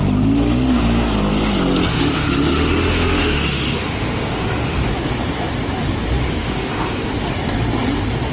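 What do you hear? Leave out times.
A vehicle engine revving.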